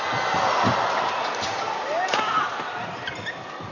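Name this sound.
badminton match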